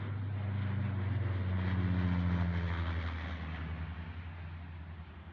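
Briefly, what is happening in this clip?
Twin-engine amphibious water bomber flying low overhead on its way back from a water pickup.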